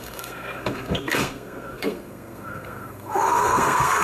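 A house door being opened, with a few clicks and a sharp knock about a second in. From about three seconds in comes a steady rush of wind on the microphone as it goes out into a snowstorm.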